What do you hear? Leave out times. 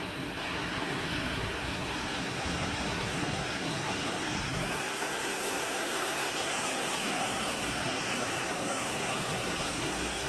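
Steady rushing and splashing of water in a polar bear's pool, churned up as the bear swims and dives.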